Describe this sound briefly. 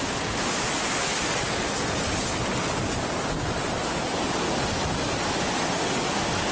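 Sea surf breaking and washing up the beach in a steady rush, with wind rumbling on the microphone.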